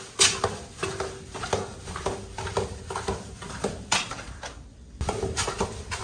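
Footsteps of people walking through a narrow brick tunnel, irregular hard steps a few a second over a faint steady hum, with a short lull about four and a half seconds in.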